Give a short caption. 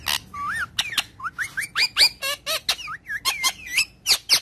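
Rose-ringed parakeets (Indian ringnecks) calling in a rapid run of short, sharp squawks mixed with rising-and-falling whistled chirps.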